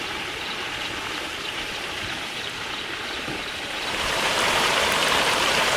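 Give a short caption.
Chicken drumsticks deep-frying in a large wok of hot oil, a steady sizzling and bubbling hiss.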